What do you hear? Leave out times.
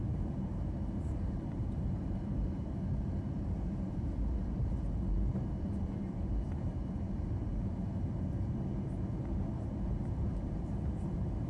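Cabin noise of a Boeing 737 taxiing: a steady low rumble from the jet engines at taxi power and the aircraft rolling, with a faint steady high tone above it.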